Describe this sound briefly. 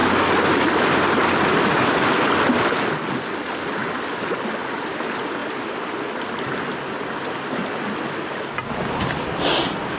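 Rushing river water running fast over rocks in a riffle, loud and steady.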